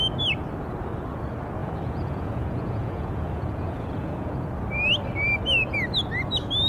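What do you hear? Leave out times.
Oriental magpie-robin singing.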